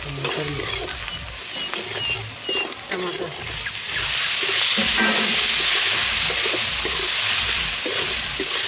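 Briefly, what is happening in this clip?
Sliced pointed gourd (parwal) and onions frying in oil with spices in a kadai, sizzling while a metal spatula stirs and scrapes the pan.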